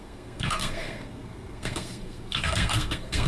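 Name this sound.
keyboard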